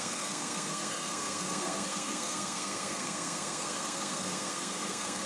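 Apollo 600 CO2 laser cutter running while its head cuts fabric: a steady airy hiss with a steady high whine over it, starting abruptly just after the start.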